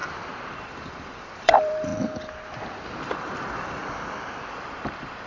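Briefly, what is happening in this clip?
Knocks from a kayak sail's mast, a surfcasting-rod tube with plastic rings, being handled.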